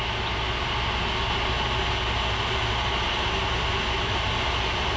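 Ender 3 Pro 3D printer running as it gets back to printing: a steady whir of its cooling fans and stepper motors moving the print head.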